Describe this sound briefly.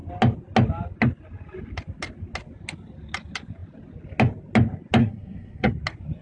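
Sharp taps on a piston crown, driving the ringed piston down into a Cummins 6CT diesel engine's cylinder bore.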